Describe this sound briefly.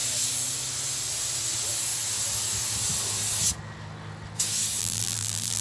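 Pneumatic paint spray gun hissing steadily while a coat of paint goes on.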